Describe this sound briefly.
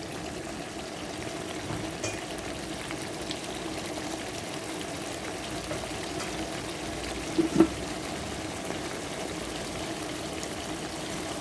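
Thick onion-tomato curry sauce bubbling and simmering in oil in a pan, faint and steady over a low hum.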